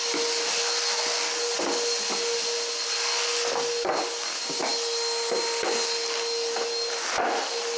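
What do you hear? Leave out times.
Steady whirring hum of a running motor with a constant mid-pitched tone.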